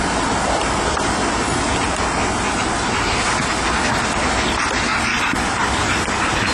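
A dog makes a quick run of short vocal sounds about four and a half seconds in, over a steady outdoor hiss, with a single sharp click a little over half a second in.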